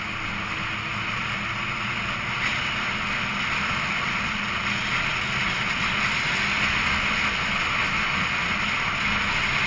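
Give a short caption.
Wind rushing over an onboard camera's microphone, with a vehicle engine running steadily underneath.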